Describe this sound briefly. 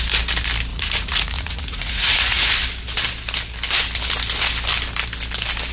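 Small plastic bags of diamond-painting drills crinkling irregularly as they are folded and handled.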